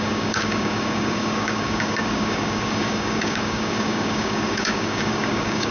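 Sparse, irregular clicks and light taps of a screwdriver and the plastic parts of a knife-sharpening system being handled during assembly, about eight in all, the sharpest about four and a half seconds in.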